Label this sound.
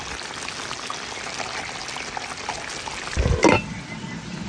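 simmering pot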